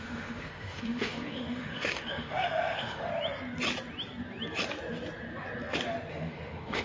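Short-handled hoe chopping into grassy soil, about seven sharp strokes roughly a second apart.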